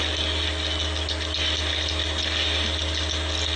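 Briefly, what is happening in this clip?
Steady low electrical hum under scattered light ticks, typical of wild turkeys pecking corn off snowy ground.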